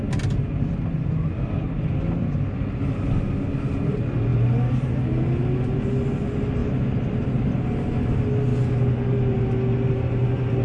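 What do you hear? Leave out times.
New Holland tractor engine running steadily under load while pushing a snow plow.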